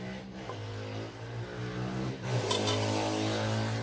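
A steady low mechanical hum that steps in pitch a couple of times, with a light clink or two of a steel ladle against the aluminium pressure cooker pot.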